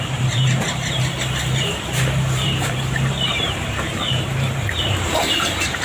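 Chickens clucking and small birds chirping in short, scattered calls over a low steady hum.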